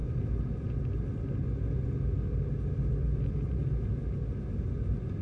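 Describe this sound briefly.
Steady low cabin rumble inside an Airbus A320-214 on its landing descent, from its CFM56-5B engines and the airflow over the fuselage. A few faint clicks come through it.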